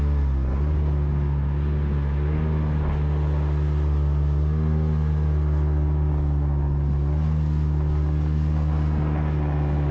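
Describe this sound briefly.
Outboard motor pushing a small fibreglass fishing boat at speed, running steadily.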